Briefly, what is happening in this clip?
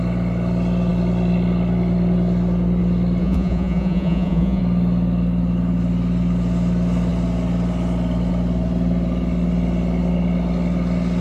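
Squid-fishing boat's diesel engine running at steady cruising speed, a constant drone with a steady hum that does not change.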